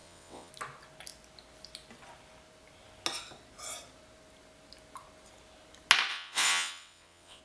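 A metal spoon clinking and scraping in a plastic bowl as a toddler eats beans. There are small clicks at first, louder clinks about two and a half and three and a half seconds in, and two loud clatters of spoon and bowl about five and a half seconds in.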